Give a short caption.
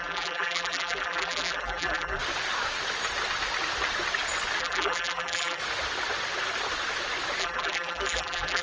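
Steady rushing of running water, like a stream flowing, even and unbroken throughout.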